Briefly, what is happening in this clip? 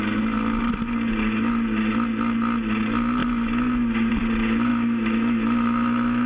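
SSR 110 pit bike's single-cylinder four-stroke engine running steadily as the bike rides along.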